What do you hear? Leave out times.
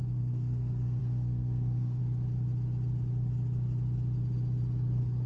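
C6 Corvette's V8 with headers running at a steady drone, holding an even pitch as the car cruises at constant speed.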